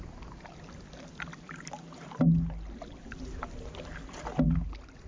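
Canoe being paddled on calm water: water swishing and dripping off the paddle blades and along the hull, with two sudden dull thumps through the canoe, a little over two seconds apart, in time with the paddle strokes.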